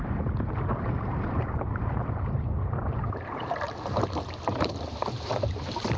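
Choppy lake water sloshing and lapping against a camera held at the water's surface, with wind buffeting the microphone in a low rumble. Sharp little splashes come more often from about halfway through.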